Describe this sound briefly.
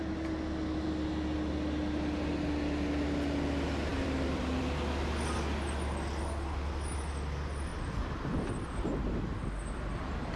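Road traffic passing close by: cars, pickups and a semi-truck going by with engine and tyre noise.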